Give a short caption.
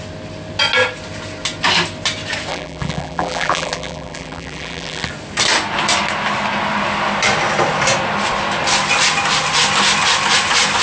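Clinks and knocks of the dish holding the loaf being handled at the oven.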